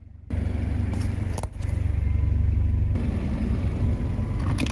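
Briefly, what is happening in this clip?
Car engine idling low and steady while its tyre rolls over small plastic objects.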